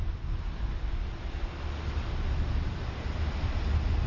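SRT Hitachi diesel-electric locomotive idling at a standstill: a steady, loud, low rumble with a rushing noise over it.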